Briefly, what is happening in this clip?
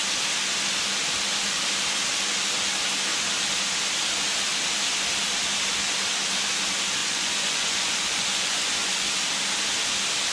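Steady, even rush of a waterfall falling into a rock pool.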